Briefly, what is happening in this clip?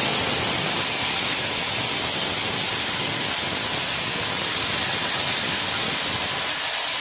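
Automatic drop-in anchor assembly machine at work.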